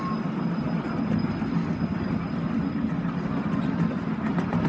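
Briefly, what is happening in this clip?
Ride-on miniature railway train running along the track, heard from aboard a passenger car: a steady low rumble of wheels on the rails.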